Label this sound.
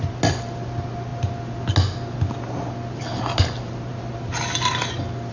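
utensil and bowl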